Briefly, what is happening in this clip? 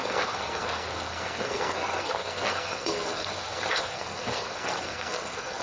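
Food sizzling and bubbling in a metal pot while a metal spatula stirs it.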